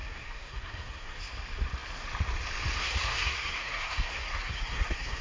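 Shallow surf washing up the beach and splashing, swelling to a rush about two and a half seconds in and then easing, over a low rumble.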